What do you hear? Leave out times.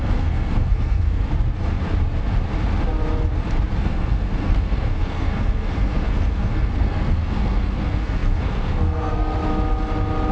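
Steady low rumble of a VIA Rail passenger train under way, heard from inside a coach.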